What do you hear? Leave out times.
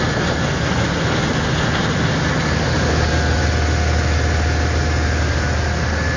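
Powerscreen Chieftain 1400 mobile screening plant running on its Deutz diesel engine while it screens soil and stone: a steady, heavy mechanical drone.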